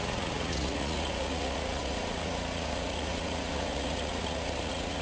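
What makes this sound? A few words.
snowblower engine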